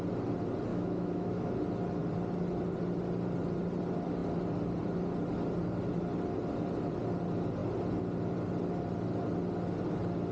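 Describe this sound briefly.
Twin Yamaha 250 outboard motors on a Kingfisher 3025 GFX running at a steady cruise: an even engine drone over a constant rush of noise from the moving boat, unchanging throughout.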